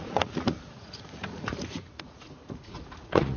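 Knocks and clicks of a van's door being opened, then the door shut with a thud about three seconds in.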